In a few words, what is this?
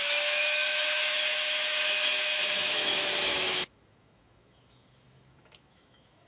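power tools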